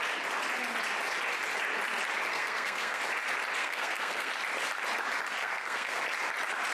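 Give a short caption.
Audience applauding steadily as the cast takes its curtain call.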